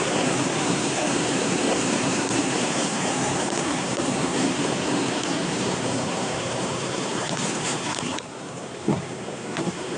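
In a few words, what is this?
switch clicks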